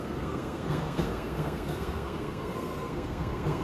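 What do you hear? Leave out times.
A New York City Subway A train pulling into the station: a loud rumble of wheels on rails with sharp clicks over the track.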